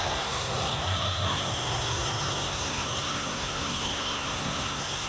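Corded portable circular saw running at full speed with a steady high whine, its blade feeding into a wooden board.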